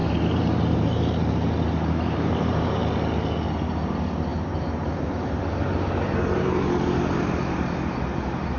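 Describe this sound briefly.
Large diesel bus engines running hard as the buses pull away, the engine pitch climbing and dropping with each gear change.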